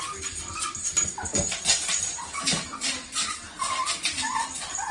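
A puppy whining in many short, high calls while pawing and scratching at a wooden cabinet door, with light scratching clicks among the whines.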